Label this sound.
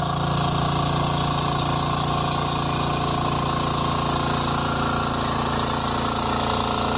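power weeder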